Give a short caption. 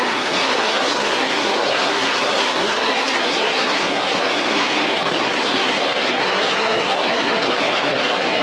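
Steady rushing wind noise on the microphone, with water rushing past, from a boat moving at speed alongside a racing eight.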